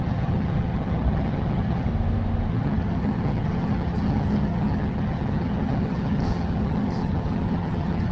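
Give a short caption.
Domestic cat purring while it is stroked.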